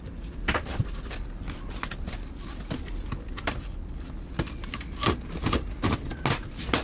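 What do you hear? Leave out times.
Plastic clicks, taps and light scrapes as a PC case's front panel is handled and pressed back onto the case.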